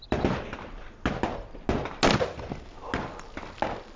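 Desert Eagle .50 AE pistol being fired: a series of sharp gunshot cracks, the loudest about two seconds in.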